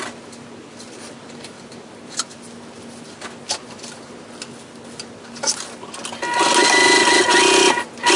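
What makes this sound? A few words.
sewing machine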